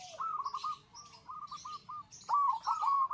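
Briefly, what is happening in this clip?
Zebra dove (perkutut) singing.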